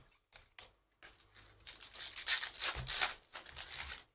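2023 Panini Phoenix football cards sliding and rustling against each other as they are flipped through by hand. A few light clicks come first, then about a second in a stretch of scraping that lasts about three seconds.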